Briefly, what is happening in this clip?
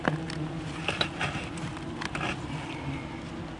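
German yellow jackets buzzing steadily in a swarm around their exposed paper nest. Scattered sharp clicks and rustles run through it as the comb is handled.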